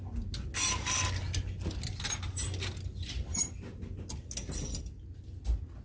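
Clear plastic clothes hangers clacking and scraping as they are slid one by one along a chrome clothing-rack rod, in a string of short clicks that pauses near the end.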